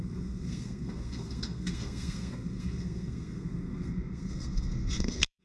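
Steady low rumble with faint rustles, swelling slightly, then cut off by a sharp click about five seconds in, after which it goes almost silent.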